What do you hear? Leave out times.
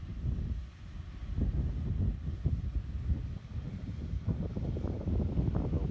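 Wind buffeting the microphone: a low, ragged rumble that rises and falls in gusts.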